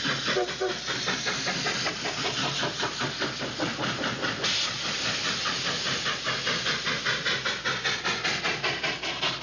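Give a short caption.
Three steam locomotives working hard in a tripleheader, their exhaust beats overlapping in a fast, steady pulsing.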